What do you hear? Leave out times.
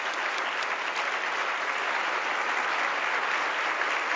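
Audience applauding.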